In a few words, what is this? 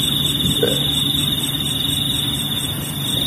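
cricket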